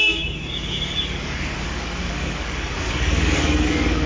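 A single short vehicle horn toot, lasting about a third of a second, right at the start, over steady road traffic rumble. About three seconds in, a vehicle's engine rumble grows louder.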